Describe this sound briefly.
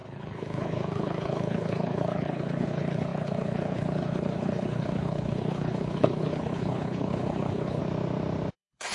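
Small motorcycle engine idling steadily.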